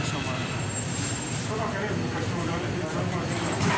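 Busy eatery room noise: background voices over a steady low hum.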